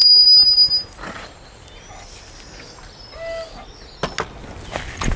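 Wooden field gate being opened and let swing shut: a high, steady squeak lasting about a second near the start, a shorter, lower creak about three and a half seconds in, then several sharp knocks and footsteps.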